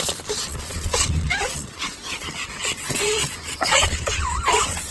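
Small dogs whining and yipping: short high cries that rise and fall, over and over.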